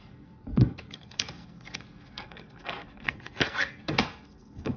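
Stiff clear plastic blister packaging crackling and clicking as a fillet knife and its plastic sheath are worked out of it, with a few sharp knocks as they are handled and laid down, the loudest about a second in and near the end.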